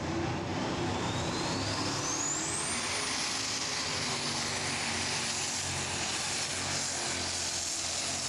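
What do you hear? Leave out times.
Unlimited super stock pulling tractor's multi-turbocharged diesel engine running at full power under load as it drags the weight-transfer sled.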